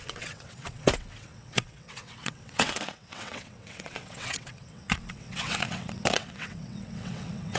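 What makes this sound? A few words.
digging tool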